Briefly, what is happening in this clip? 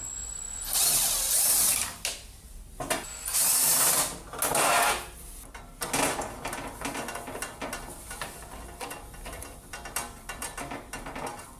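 A 12 V cordless drill-driver with a flexible shaft extension running in short bursts to drive out the screws holding a radiator's control board.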